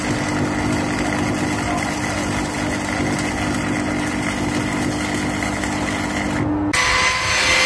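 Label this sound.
angle grinder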